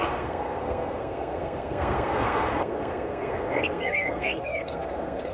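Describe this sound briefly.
Outdoor nature ambience: a steady low rush like wind.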